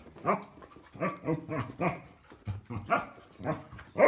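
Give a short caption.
Basset hound barking and huffing in play at a parrot.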